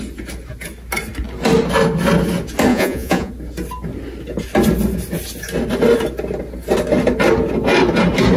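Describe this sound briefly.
Hands working wires and a plastic housing against a refrigerator's sheet-metal frame: irregular rubbing and rustling broken by sharp clicks and knocks.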